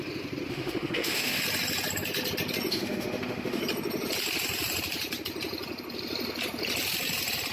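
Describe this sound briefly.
Corded electric demolition hammer chiselling into asphalt: rapid hammering in long runs broken by a few short pauses.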